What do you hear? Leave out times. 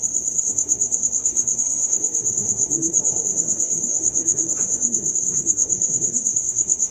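Insects chirring: a continuous high-pitched trill that pulses rapidly and evenly.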